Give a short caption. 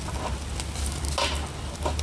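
Pork and potato skewers sizzling faintly over glowing charcoal.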